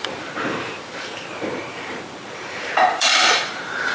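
A spoon clinking and scraping against a bowl and a rubber Kong toy as pumpkin dog food is spooned into it, with a louder scraping clatter about three seconds in.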